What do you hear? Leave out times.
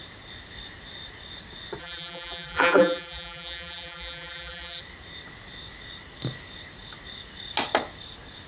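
Plastic clicks from a Gospell DRM radio's push-buttons and push-to-select tuning knob being pressed and released: four double clicks.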